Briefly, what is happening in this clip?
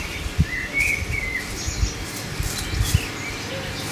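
Small birds chirping and twittering outdoors. Scattered rustles and soft low thumps come from a person moving about on dry, leaf-covered ground.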